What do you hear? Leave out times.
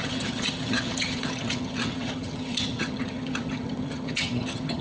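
A person chewing a mouthful of smoked burger close to the microphone, with many small scattered mouth clicks, over a steady low hum.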